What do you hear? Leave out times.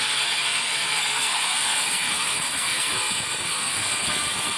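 Band sawmill running steadily, its blade cutting a white meranti log into thick boards.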